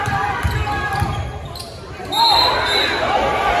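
Basketball bouncing on a gym's hardwood court during play, over spectators' voices in a large, echoing hall. The sound grows louder a little past halfway.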